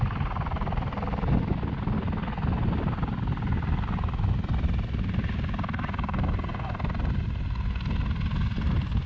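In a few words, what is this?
helicopter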